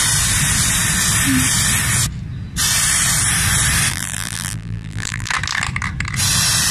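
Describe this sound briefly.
Aerosol can of chrome-effect acrylic spray paint spraying.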